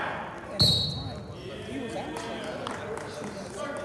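A referee's hand slaps the wrestling mat once, hard, about a second in, calling the fall (pin). A brief high whistle tone sounds at the same moment.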